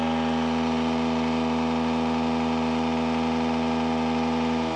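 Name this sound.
motorcycle engine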